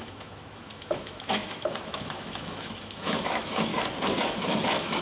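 Knife blade hacking and scraping at a flat-screen TV's hard plastic bezel: a few separate knocks, then a fast run of strikes and scraping over the last couple of seconds as the blade works its way through the plastic frame.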